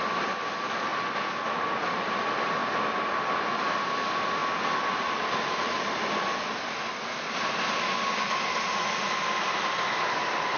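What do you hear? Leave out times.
Model turbojet engines (JetsMunt M166) on a large RC Airbus A380 whining at idle.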